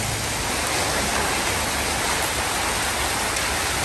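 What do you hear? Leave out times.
Floodwater washing and sloshing across a flooded street, with a steady low hum of vehicle engines running.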